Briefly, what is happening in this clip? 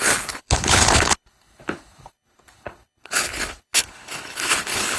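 Clear plastic packaging crinkling in about six short bursts as items are handled and unwrapped, with sudden dead silences between them.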